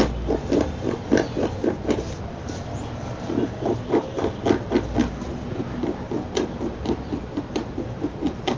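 Fingernails scratching and picking at a DTF transfer print on fabric to lift it off, in short scrapes a few times a second, with quicker runs of scrapes in the middle.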